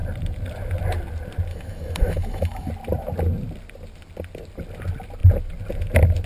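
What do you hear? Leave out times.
Water movement heard from underwater.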